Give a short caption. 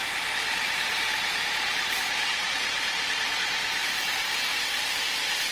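Rail-carriage band sawmill running steadily, its blade cutting through a large hardwood log: a constant machine drone with the hiss of the saw.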